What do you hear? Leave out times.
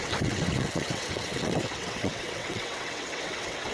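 Steady trickle and splash of water running into a fish pond, with a few brief knocks.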